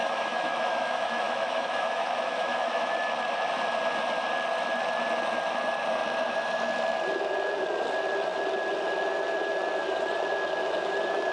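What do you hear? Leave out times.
Blender running steadily with a constant motor whine, puréeing cooked squash with a little of its broth.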